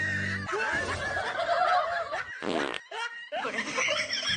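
A person laughing.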